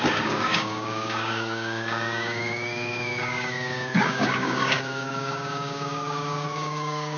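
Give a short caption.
Trailer soundtrack.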